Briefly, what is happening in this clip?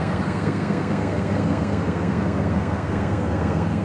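Tour ferry's engines running with a steady low drone, under an even rushing noise.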